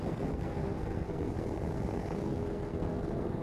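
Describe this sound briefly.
Kawasaki Ninja ZX-10R's inline-four engine running hard at expressway speed, with heavy wind rush over the helmet microphone.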